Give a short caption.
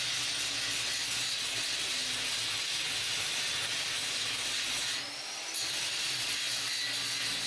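A few short runs of arc welding, crackling with a low hum from the welder.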